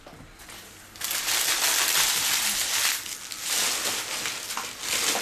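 Crinkling, rustling handling noise from trading cards and their packaging, in three bursts, the first and loudest about two seconds long.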